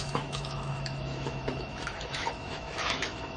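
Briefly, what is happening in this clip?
Close-up wet chewing of cheese-dip nachos topped with sour cream, soft squishing and crunching, with a few light clicks of a plastic fork on a paper plate.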